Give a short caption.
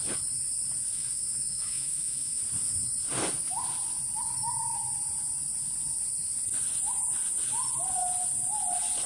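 Forest ambience.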